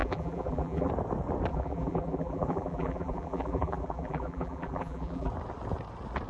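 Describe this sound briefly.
Wind rushing and buffeting over the microphone of a camera filming from a moving car, with the car's road noise underneath and scattered small clicks.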